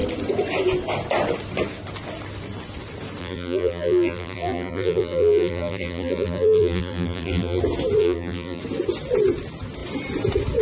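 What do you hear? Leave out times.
A flock of domestic pigeons cooing, many overlapping calls that dip in pitch.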